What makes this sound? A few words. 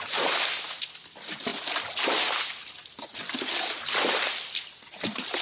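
water splashing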